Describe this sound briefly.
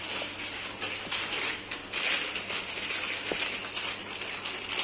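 Water with a little cooking oil heating in an aluminium wok over a gas burner, crackling with many small pops as it comes toward the boil.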